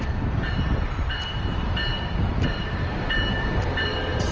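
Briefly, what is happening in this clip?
Amtrak Pacific Surfliner passenger train pulling into the station.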